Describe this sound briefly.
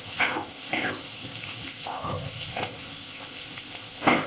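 Chopped onions sizzling in hot oil in a frying pan, being sautéed until soft, with a steady hiss. Scattered taps and scrapes of a wooden spatula stirring them against the pan.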